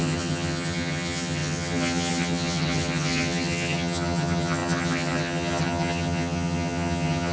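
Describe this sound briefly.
Merlin V12 piston engines of taxiing warbirds, a P-51 Mustang and a Spitfire, running at taxi power. A steady, deep engine drone with propeller noise, with no break.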